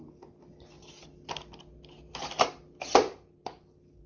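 A pink cardboard makeup palette box being handled and opened: a handful of short clicks and scuffs, the loudest about three seconds in.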